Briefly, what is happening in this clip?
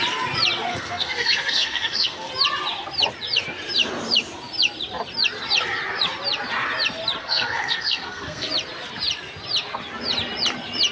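A rooster and hen clucking.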